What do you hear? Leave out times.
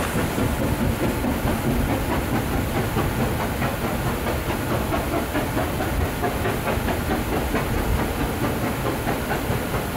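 Steam locomotive working an empty train, heard from across the pit: its exhaust beats come in a quick, even rhythm over a steady hiss.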